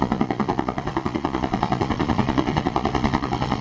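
Bell UH-1 Huey helicopter hovering close to the ground and settling to land, its two-blade main rotor beating in a fast, even whop about ten times a second over a steady low turbine hum.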